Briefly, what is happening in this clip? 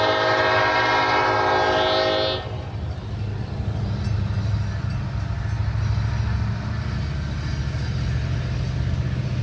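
Union Pacific diesel locomotive sounding its air horn in the long, long, short, long pattern, the standard warning for a grade crossing, over the low rumble of the approaching locomotives.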